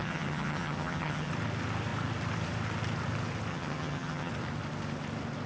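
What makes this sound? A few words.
truck engine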